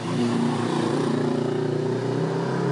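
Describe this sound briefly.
Race car engines running through a tight street corner.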